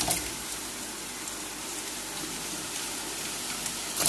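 Sliced bitter gourd dropped into hot oil in a steel karahi, setting off a steady sizzle of deep-frying that starts suddenly just after the slices go in. A second, louder burst of sizzling comes near the end.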